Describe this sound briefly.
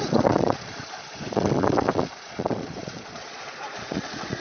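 A pair of bullocks wading through flooded paddy mud, their hooves and the dragged plough sloshing and splashing in muddy water in uneven bursts.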